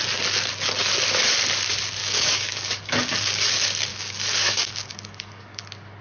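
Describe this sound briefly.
Clear plastic packaging crinkling and rustling in irregular bursts as a folded fabric item sealed in a plastic bag is handled and unpacked, with a faint steady low hum underneath.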